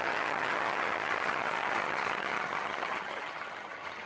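Audience applauding, fading out steadily.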